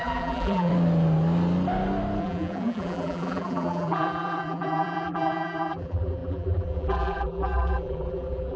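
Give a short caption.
Two sports cars, an Aston Martin DB5 and a Ford Mustang, driving hard, their engines revving up and down through gear changes.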